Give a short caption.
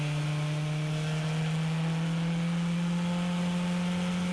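Praga R1T race car's turbocharged four-cylinder engine at full throttle, heard from inside the cockpit.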